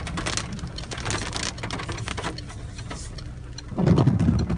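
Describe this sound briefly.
Rain pattering on a car's windscreen and body, heard from inside the cabin, over the low steady run of the engine.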